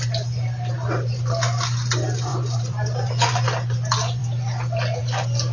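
A person quietly chewing sweet potato fries, with faint scattered clicks and rustles of fingers picking fries from a plastic container, over a steady low hum.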